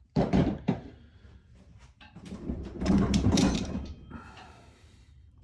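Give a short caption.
Bumps, knocks and rustling handling noises in three bursts.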